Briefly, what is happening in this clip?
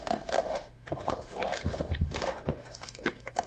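Plastic shrink-wrap on a sealed trading-card hobby box crinkling as gloved hands turn and handle the box, in a run of irregular crackles.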